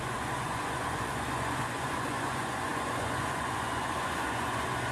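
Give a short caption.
KiHa 47 diesel railcars idling at the platform: a steady diesel engine rumble with a constant hum.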